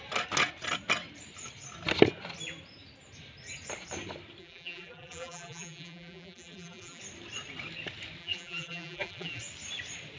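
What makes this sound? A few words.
bonti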